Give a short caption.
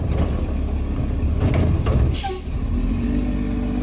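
Mack LE garbage truck with a McNeilus Atlantic front-loader body and Curotto-Can arm collecting carts: the diesel engine runs under a long series of knocks and clanks as carts are picked up and tipped into the can.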